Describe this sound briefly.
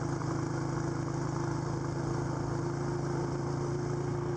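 Small engine of a handlebar-steered off-road vehicle, running at a steady speed while riding, heard from a camera on the handlebars.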